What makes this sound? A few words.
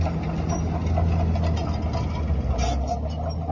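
bulldozer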